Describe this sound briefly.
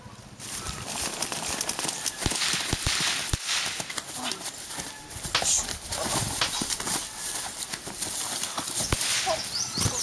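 A rapid run of sharp cracks and bangs, like firecrackers, over a steady rushing hiss.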